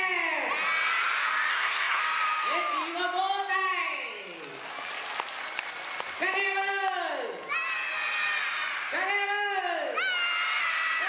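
A large crowd of children shouting together in unison. Five long, drawn-out calls, each rising and falling in pitch, come every two to three seconds, with cheering in between.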